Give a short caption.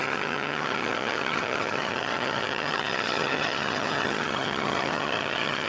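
Steady background noise of road traffic, an even rumble and hiss that holds throughout.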